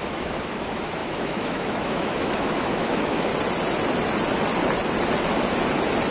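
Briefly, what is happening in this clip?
Steady rain falling, an even hiss with a steady high-pitched band on top.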